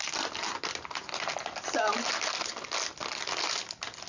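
Plastic snack bag of mini chocolate chip cookies crinkling as it is handled and pulled open, a dense run of quick, irregular crackles and rustles.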